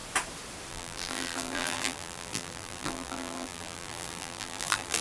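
A few sharp clicks of die-cast and plastic parts on a GX-72 Soul of Chogokin Daizyuzin figure being handled and shifted into tank mode, with soft breathy sounds in between.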